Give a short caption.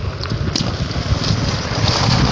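Wet sloshing and crackling of live catfish wriggling in a basin of muddy water.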